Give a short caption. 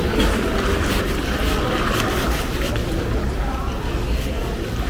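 Airport terminal ambience.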